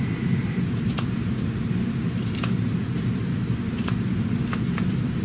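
Freshly sharpened Anvil grooming shears snipping faux fur in a test cut: about ten irregular, sharp snips of the blades closing, over a steady low hum.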